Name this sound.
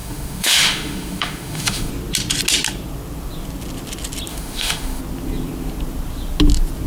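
air rifle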